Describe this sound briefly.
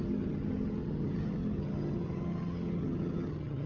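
ATV engine running under way on a trail, its revs rising and falling with the throttle.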